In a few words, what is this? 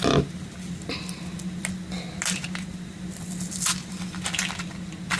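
candy box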